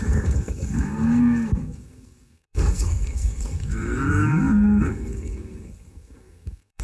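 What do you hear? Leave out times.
Cattle mooing: about three drawn-out moos in short bursts, with brief dead silences between them.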